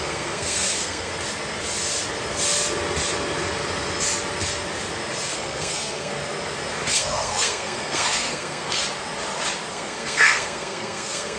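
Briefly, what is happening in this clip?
Bosch BGS21X320 bagless canister vacuum cleaner running steadily at full suction, a cat grooming brush held to its hose nozzle to pull the fur out.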